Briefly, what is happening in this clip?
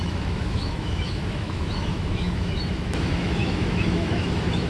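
Outdoor ambience: a steady low rumble with a faint hum, and short faint bird chirps scattered through it.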